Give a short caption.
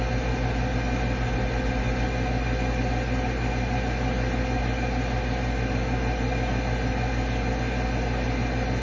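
Steady mechanical hum of a running machine or appliance, holding several fixed tones.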